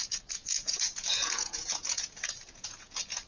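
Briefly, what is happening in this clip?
Small plastic diamond-painting drill pots clicking and rattling as they are handled and swapped.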